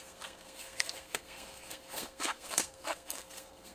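Short rustles and a string of soft clicks from black-gloved hands moving in to handle a leather sneaker, the busiest and loudest stretch in the middle.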